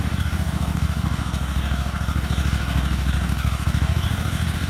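Backhoe loader's engine running steadily at low revs as the machine drives slowly, with a fast, even chug in its low note.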